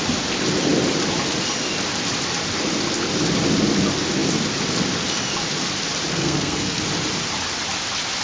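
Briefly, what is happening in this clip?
Thunderstorm: steady rain with two long rolls of thunder.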